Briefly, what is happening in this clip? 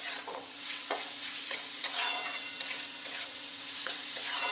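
A metal spatula repeatedly scraping and stirring a thick spice masala of onion, capsicum and tomato frying in a metal kadai, with sizzling: the masala being sautéed down (koshano). Irregular scrapes over a steady low hum.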